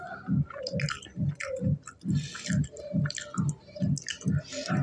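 A man chewing food with his mouth close to a clip-on microphone: a steady rhythm of about three chews a second, with wet clicks of the mouth between them.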